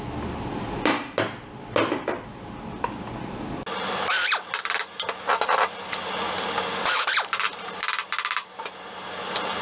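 Pneumatic impact wrench firing in several short bursts on the hub of a rusty chain sprocket, the longest lasting about a second and a half. Sharp clinks of hand tools on metal come between the bursts.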